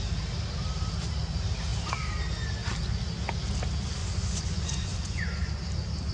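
Outdoor ambience: a steady low rumble under a steady high-pitched drone, with a few short, falling chirps and some faint ticks.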